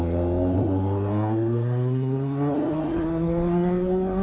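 A car engine accelerating hard as the car pulls away, its pitch rising steadily throughout.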